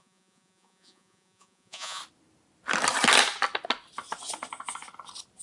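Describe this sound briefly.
Hard plastic toy cookware pieces clattering and clicking as they are handled and set down among each other.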